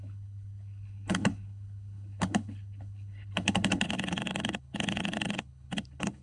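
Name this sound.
boiler buttons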